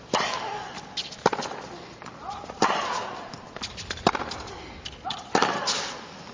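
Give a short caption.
Tennis rally.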